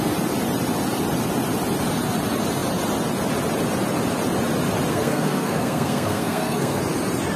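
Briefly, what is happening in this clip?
Steady rush of white water pouring through an open dam sluice gate.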